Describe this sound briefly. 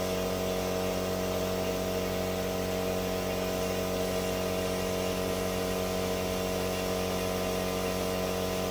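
A steady mechanical hum made of several unchanging tones, with no rise, fall or break.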